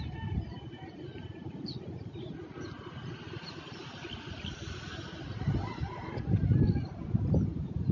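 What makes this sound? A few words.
chicken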